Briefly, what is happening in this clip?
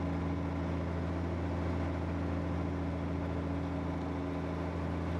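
Cat 3406 turbo diesel engine of a horizontal grinder running steadily.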